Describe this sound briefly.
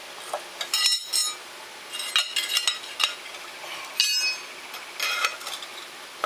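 A steel pry bar working apart the two halves of a 2008 Honda Foreman 500's rear differential case: irregular metal-on-metal scraping with a stream of light clinks and ticks.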